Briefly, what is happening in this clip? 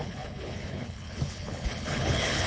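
Large soap-soaked tractor sponge squeezed and kneaded in thick suds by a gloved hand.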